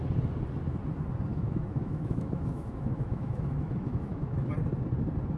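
Steady low rumble of road and engine noise heard inside a car's cabin while cruising on a highway.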